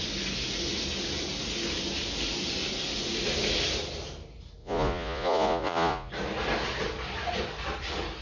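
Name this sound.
water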